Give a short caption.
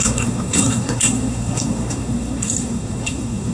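Close-miked chewing and biting of ham-and-pineapple pizza: short, sparse wet mouth clicks over near silence.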